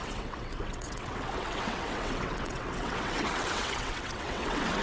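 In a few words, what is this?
waves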